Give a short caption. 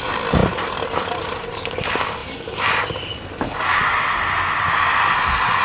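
Model steam beam engine with its small brass boiler, running on steam.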